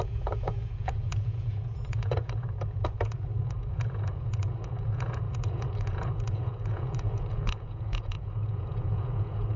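Steady low rumble of wind and road noise on a bicycle-mounted action camera's microphone while riding in traffic, with frequent sharp clicks and rattles. It cuts off suddenly near the end.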